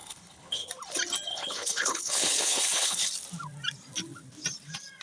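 Grey francolin making soft, low clucks close up, among scratchy clicks. A loud rustling burst lasting about a second comes about two seconds in.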